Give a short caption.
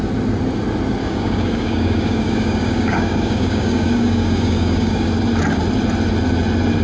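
Heavy construction machinery diesel engines running steadily.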